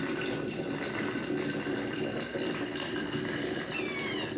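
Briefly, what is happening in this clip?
Hot coffee poured from a saucepan through a cloth coffee strainer, a steady trickle of liquid running through the filter.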